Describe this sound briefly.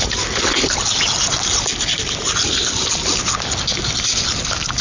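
Manual toothbrushes scrubbing teeth: a run of rapid, scratchy brushing strokes from two people brushing at once, one of them noisily enough to draw a complaint.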